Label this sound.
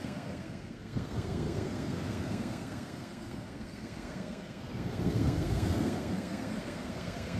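waves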